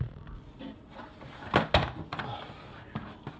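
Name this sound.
handling noise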